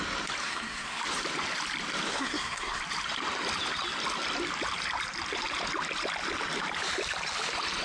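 River water trickling and gurgling past a kayak's hull, with many small scattered ticks and splashes.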